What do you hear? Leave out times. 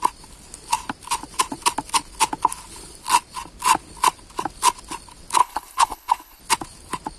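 Kitchen knife chopping fresh herbs on a wooden cutting board.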